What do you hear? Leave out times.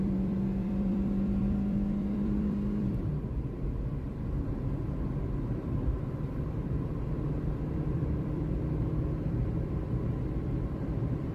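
Car engine and road noise heard from inside the cabin at highway speed, a steady drone and rumble.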